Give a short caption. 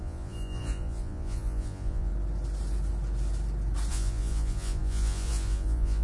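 Stadler ESh2 double-decker electric train running, heard from inside the carriage.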